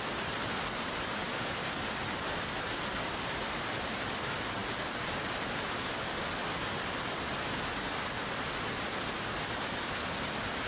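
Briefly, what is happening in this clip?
Fast mountain stream rushing over rocks: a steady, full rush of white water.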